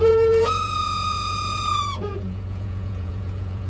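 JCB Fastrac 3185 tractor's diesel engine idling as a steady low hum, heard from inside the cab. Over it comes a high, whistle-like tone that steps up in pitch, holds for about a second and a half, then drops away about two seconds in.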